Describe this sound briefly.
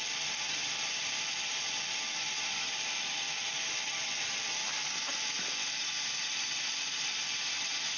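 Small electric motor running steadily as it reels in string through a pulley system to hoist a 9-volt battery, with a few sharp clicks and knocks from the wooden mechanism.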